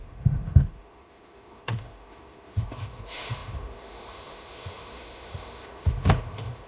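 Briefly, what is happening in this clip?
Scattered light clicks and knocks of handling.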